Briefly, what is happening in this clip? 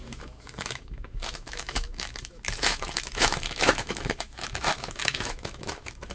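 Foil wrapper of a 2019 Panini Certified football card pack being torn open and crinkled by hand.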